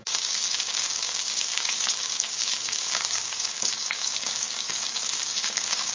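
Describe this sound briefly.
Whole spice-marinated fish shallow-frying in hot oil in a frying pan.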